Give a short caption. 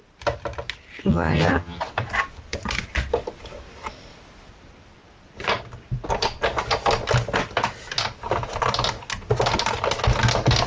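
Sizzix Big Shot die-cutting and embossing machine being hand-cranked, a dense run of clicks and creaks as the plates and 3D embossing folder roll through.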